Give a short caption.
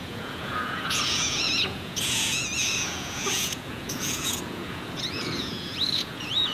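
Young kittens making faint, short, high-pitched wavering squeaks a few times.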